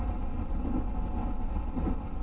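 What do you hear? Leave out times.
JR West 221 series electric train running at speed: a steady rumble of wheels on rail.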